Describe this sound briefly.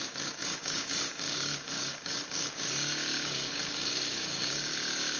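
Stuart twin-cylinder vertical model steam engine starting up on compressed air.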